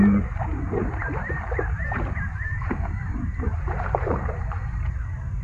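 Wind rumbling on the microphone, with scattered clicks and light splashing as a hooked snakehead is played on a baitcasting rod, and a small bird chirping several times between about a half and two and a half seconds in.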